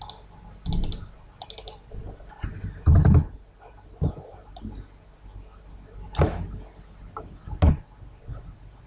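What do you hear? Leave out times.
Computer mouse clicks and keyboard keystrokes.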